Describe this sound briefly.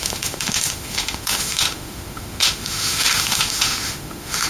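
Irregular small hard clicks and clatters of plastic toy parts and marbles being handled.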